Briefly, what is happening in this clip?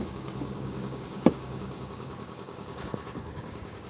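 Motorbike engine idling steadily, with a few sharp knocks.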